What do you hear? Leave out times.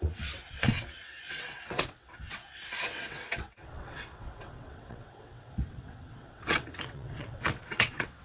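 Handling noises as a lamp cable and metal bulb socket are fitted into a black sheet-metal ring: irregular light clicks and taps.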